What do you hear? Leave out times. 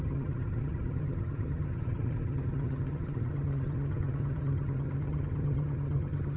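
Land Rover engine running at steady low revs in low-range gear with the differential locked, heard from inside the cab as the vehicle crawls along on its own over soft ground.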